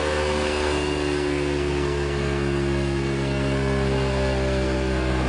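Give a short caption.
Quattrini-tuned Vespa PX single-cylinder two-stroke engine running on a roller dyno, its pitch sinking slowly as the revs fall back toward 2,800 rpm, the starting speed for a power run.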